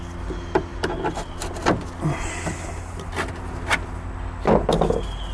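Clicks and knocks of metal parts and tools being handled while a lawnmower's drive components are taken apart by hand, over a low steady hum. There is a sharp knock about two seconds in and a quick cluster of louder clacks near the end.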